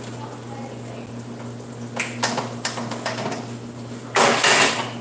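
Glass pot lid knocking against a pan: a few light clicks, then two loud clanks about four and a half seconds in, over a steady low hum.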